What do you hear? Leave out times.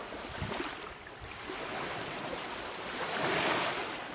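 Sea waves breaking on a shore.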